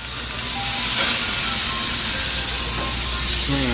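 Marinated lamb leg sizzling as it sears on a hot barbecue grill, a steady hiss that swells over the first second. A brief falling squeak near the end.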